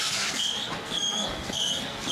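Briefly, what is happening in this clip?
A Fabio Perini toilet-roll converting line running: steady machine noise with irregular clatter and knocks, and several short bursts of hiss.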